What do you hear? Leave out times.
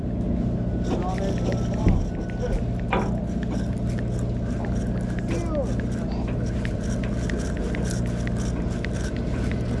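Fishing boat's engine running with a steady low hum, with voices heard faintly over it at times.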